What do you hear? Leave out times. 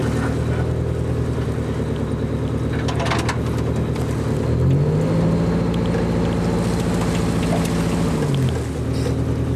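A tugboat's diesel engine running steadily, its note shifting several times.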